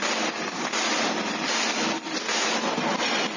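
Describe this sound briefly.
Electric arc welding on steel sheet, crackling in irregular spurts.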